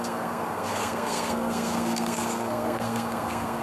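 A steady low hum under a constant hiss, with a few faint clicks.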